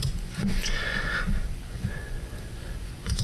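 A few faint clicks of a computer mouse: a couple about half a second in and a quick pair near the end, over quiet room noise.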